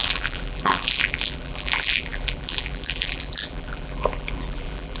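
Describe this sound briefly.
Close-miked eating of raw whitebait (silchi) sashimi in chogochujang.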